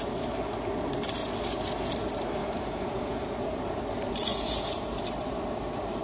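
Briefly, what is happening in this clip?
Flaky napoleones pastry and its paper crinkling as it is picked out of a cardboard box and bitten.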